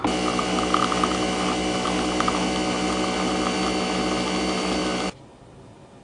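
A steady electrical-sounding hum with many even overtones that cuts off suddenly about five seconds in.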